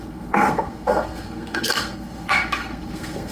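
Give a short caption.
Glass mason jar and blender jar being handled.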